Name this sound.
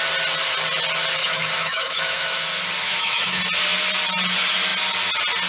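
saw, angle grinder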